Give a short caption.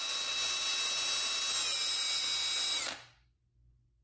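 A steady spraying hiss over a low fan hum, with scattered clicks, as clear coat is sprayed from an aerosol can.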